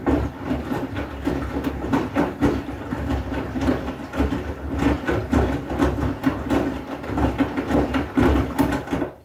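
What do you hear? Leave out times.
Front-loading washing machine drum turning during a wash, wet laundry tumbling over in irregular knocks and thuds above a steady motor hum.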